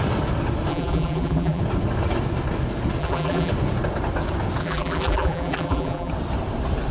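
Steady low rumble of wind buffeting the microphone, with a few light clicks about halfway through.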